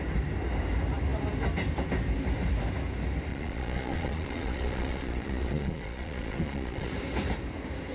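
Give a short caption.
Kotoden 1200-series electric train running, heard from inside at the front of the car: a steady low rumble of wheels on rail.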